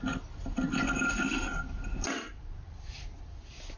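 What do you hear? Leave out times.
Metal billet input-shaft insert being slid down into the hollow input shaft of a VW 02M gearbox: a few light clinks.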